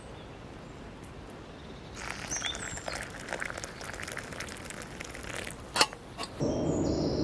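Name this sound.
pouring coffee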